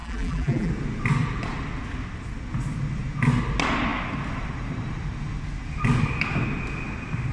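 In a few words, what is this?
tennis ball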